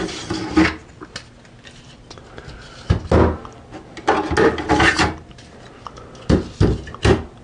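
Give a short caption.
Hard-drive trays being unlatched and slid out of a Synology DS920+ NAS's drive bays, with drives set down on a desk: irregular clicks, knocks and short scrapes of plastic and metal.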